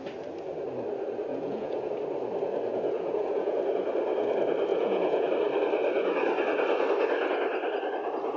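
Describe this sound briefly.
G-scale garden model train running on its track.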